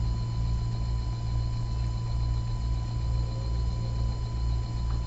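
Steady background noise: a low hum with a thin, steady high-pitched tone over faint hiss, unchanged throughout.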